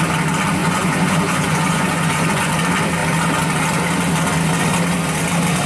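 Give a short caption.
1966 Chevrolet Chevelle SS drag car's V8 engine idling steadily as the car creeps along at walking pace.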